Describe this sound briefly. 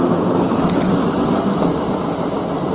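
London Metropolitan tramcar 331, a double-deck electric tram, running past close by: a steady rumble from its motors and its wheels on the rails.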